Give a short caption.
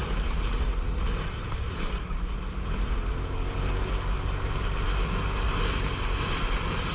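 Turbocharged side-by-side UTV driving on a dirt road: engine running under way with heavy wind and road noise.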